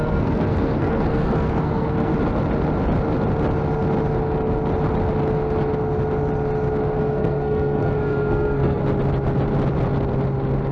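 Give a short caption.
Boat's outboard motor running steadily under way, with a constant rush of noise.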